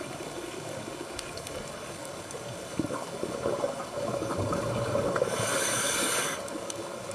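Scuba diver breathing through a regulator underwater, heard through the camera housing: a steady bubbling, water-filled noise, with a loud hiss lasting about a second near the end.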